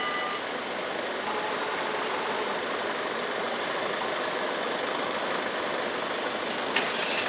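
Steady traffic and street noise with engines idling at a railway level crossing as the barriers lift after a train has passed. A faint high ringing tone dies away in the first moment, and a short sharp click comes about six and a half seconds in.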